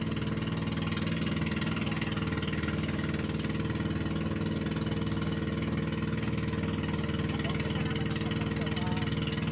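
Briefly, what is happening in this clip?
Motorized outrigger boat's (bangka's) engine running steadily under way on a sea test run, with water rushing past the hull. The engine holds an even, unchanging note, which the owner takes as the boat running in top condition.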